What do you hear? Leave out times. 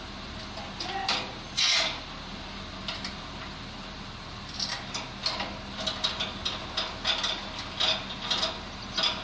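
Irregular clinks, taps and scrapes of hand tools and small metal parts being handled on the valve fittings of an open gas water heater, over a steady low hum.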